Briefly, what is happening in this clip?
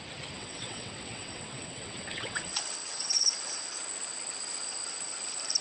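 Steady high-pitched insect drone.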